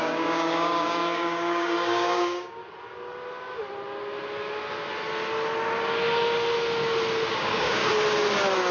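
Porsche 911 GT3 RS prototype's naturally aspirated flat-six engine at high revs on track. The first sound breaks off abruptly, then the car is heard approaching, growing loudest about two-thirds of the way through, and its pitch falls as it goes by and pulls away.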